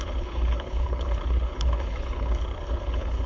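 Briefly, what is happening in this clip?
Steady low rumble of wind and rolling noise on the microphone while cycling uphill, with a few faint scattered clicks.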